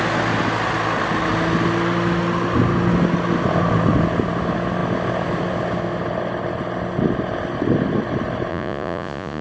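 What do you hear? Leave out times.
Kubota M6040SU tractor's four-cylinder diesel engine running steadily under load while pulling a rotary cultivator through wet paddy mud.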